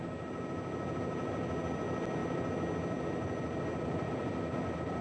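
Cabin noise of a Bell JetRanger helicopter in flight: a steady rumble from the rotor and engine, with a thin, high, steady turbine whine above it. It swells a little over the first two seconds, then holds.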